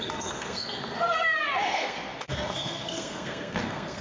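Table tennis balls ticking off bats and tables across a gym hall full of matches, many short sharp clicks throughout. About a second in, a person's voice calls out once, falling in pitch.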